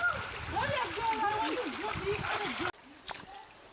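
Shallow river water splashing and running over rocks, under untranscribed voices. About three seconds in, the sound drops off suddenly to a much quieter stretch with faint water and a few small clicks.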